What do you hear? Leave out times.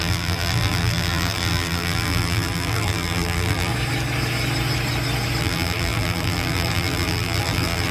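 Belt-driven metal lathe running steadily off the shop's line shaft, turning down a steam engine piston that has been built up with brass brazing to make it oversize. A constant low machinery hum with a steady grinding noise over it, unbroken throughout.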